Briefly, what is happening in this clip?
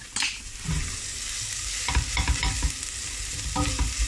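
Diced onions and tomato purée frying in oil in a non-stick saucepan, sizzling steadily, while a silicone spatula scrapes and knocks against the pan as they are stirred.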